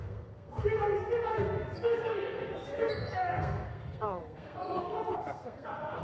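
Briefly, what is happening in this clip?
A basketball dribbled and bouncing on a hardwood gym floor during a game, under players' and spectators' voices that echo through a large gymnasium.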